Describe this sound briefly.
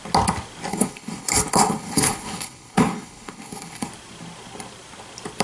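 Fast Charlie hook pick working the pins of a Cold Bore challenge lock: faint scattered ticks and taps of metal in the keyway, with a handful of sharper clicks spread through.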